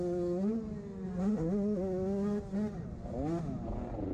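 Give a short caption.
85cc two-stroke motocross bike engine revving hard, its pitch climbing and falling off over and over as the rider works the throttle and shifts through the gears, heard up close from the rider's helmet camera.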